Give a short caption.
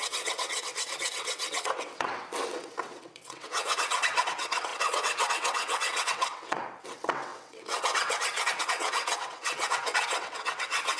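A small metal clamp part being filed or abraded by hand.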